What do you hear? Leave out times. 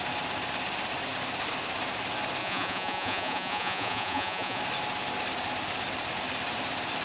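Sand washing plant running: a vibrating dewatering screen driven by two vibration motors shakes wet sand.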